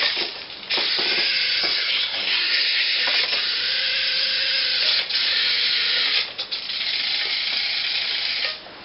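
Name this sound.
RC tractor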